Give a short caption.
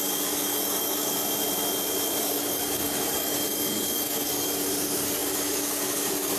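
Electric pressure washer running, its pump motor humming steadily under the hiss of water jetting from a short wand with a 25-degree tip onto a car's tire, wheel and wheel well.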